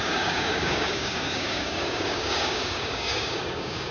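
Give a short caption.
Boeing 747-400F freighter passing low overhead on final approach.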